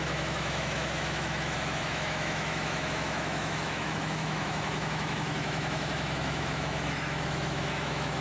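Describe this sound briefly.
Large industrial diesel engine idling steadily.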